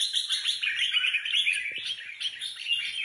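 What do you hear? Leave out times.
Caged red-whiskered bulbuls singing without a break, a rapid run of chirping phrases.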